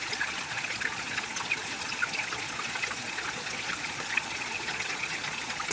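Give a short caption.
Thin trickle of water running down rock and splashing, a steady faint patter of many small drips and splashes.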